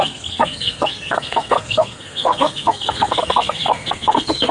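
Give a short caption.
Chickens clucking.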